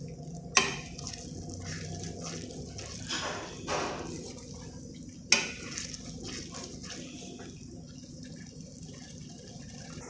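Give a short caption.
Wooden spatula stirring and scraping thick masala gravy with peas in an aluminium kadai, the gravy sizzling and bubbling in oil as the oil separates.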